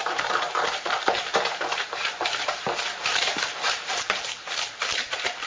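Wire whisk beating egg yolks and sugar by hand in a plastic bowl: a steady run of rapid scraping, clicking strokes.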